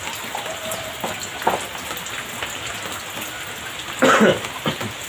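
Steady hiss of light rain, with one short, loud noise about four seconds in.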